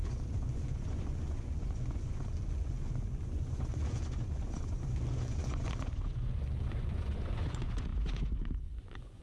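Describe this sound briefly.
Steady low rumble of a vehicle driving along a sandy dirt track, with a few light knocks from the rough ground.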